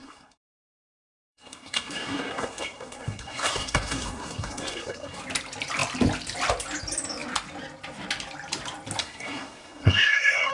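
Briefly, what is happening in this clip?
Bathtub water running and splashing as a wet kitten is washed.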